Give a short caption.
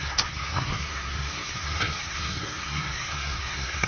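Diesel excavator engine running steadily, with a hiss over its low rumble and a few faint clicks.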